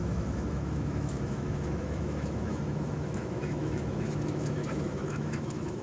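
French bulldog puppies and an adult French bulldog at play, breathing and scuffling close by, with many small high clicks that grow busier in the second half. A steady low hum runs underneath.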